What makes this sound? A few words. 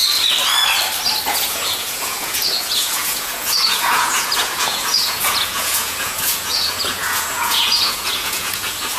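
puppy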